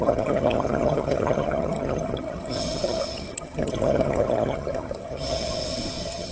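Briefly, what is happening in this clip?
Scuba diver breathing through a regulator heard underwater: a short hiss of inhalation.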